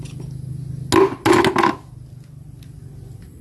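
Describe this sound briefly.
Oysters being shucked with a metal spoon: faint clicks and scrapes of spoon on shell.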